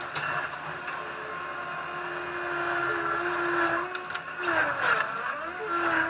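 TCM 706 loader's engine running steadily, then revving up and down several times in the second half, its pitch rising and falling.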